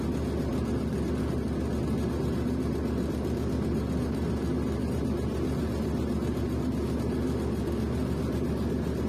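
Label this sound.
bus engine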